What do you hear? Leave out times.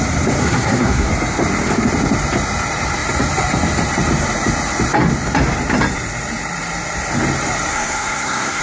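W.G. Bagnall saddle tank steam locomotive moving slowly past.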